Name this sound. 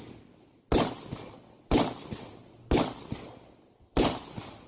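rifle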